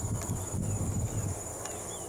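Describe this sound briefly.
Steady chorus of crickets and other insects, with a continuous high buzz and a scattering of short chirps.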